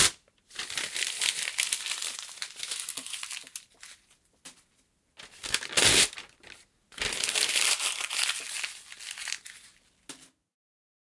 002 - Rip Page From Notebook & Toss in Trash
Field-Recording, Rustle, Crinkle, Paper, Rip